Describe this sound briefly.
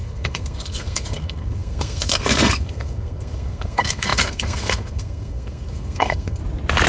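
Irregular clicks, knocks and rustling of split firewood logs and packaging being handled and moved about.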